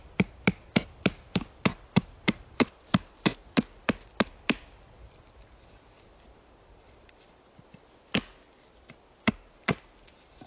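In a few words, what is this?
wood chopping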